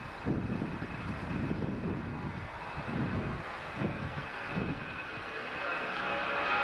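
Lockheed C-5A Galaxy's four General Electric TF39 turbofans at takeoff power as the jet lifts off and climbs out: a heavy, crackling rumble that pulses in waves, with a steady high whine over it.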